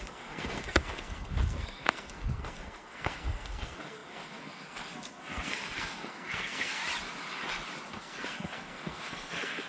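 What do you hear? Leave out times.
Footsteps walking on a dirt forest trail, a steady patter of small crunches and clicks.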